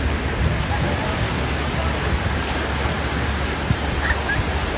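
Outdoor wind rushing over the microphone: a steady low, uneven rumble with a hiss above it. A faint short chirp about four seconds in.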